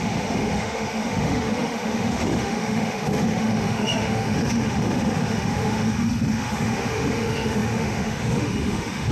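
Steady rumble and rattle of a train running at speed, heard from aboard a moving train, with a couple of sharper knocks, one about two seconds in and one near the end.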